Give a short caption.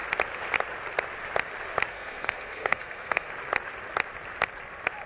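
Audience applauding, with a few close, sharp individual claps standing out from the crowd's clapping; the applause slowly dies down.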